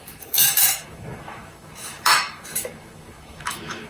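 Metal kitchen utensils being handled against a small bowl and glass jars: a brief scrape about half a second in, a sharp clink a little after two seconds, and a light tick near the end.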